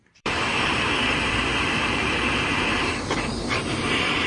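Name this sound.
hammer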